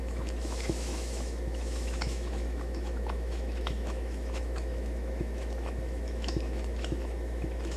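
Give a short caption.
A person chewing a mouthful of fried fish and sautéed bitter gourd close to the microphone, with many small wet clicks and crunches, over a steady low hum.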